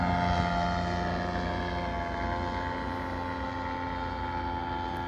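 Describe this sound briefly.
Piper tow plane's engine and propeller running steadily while towing a glider aloft.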